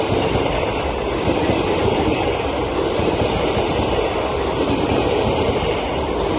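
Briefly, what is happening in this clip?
Passenger coaches of an Indian Railways express train passing close by at speed: a steady noise of wheels running on the rails and coaches going by.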